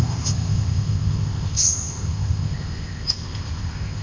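Three short high squeaks, the loudest about two seconds in, over a steady low rumble.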